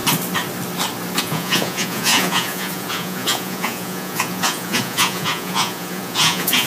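Toy poodle at play: faint, scattered short dog sounds and scuffles, with a sharper, louder one near the end.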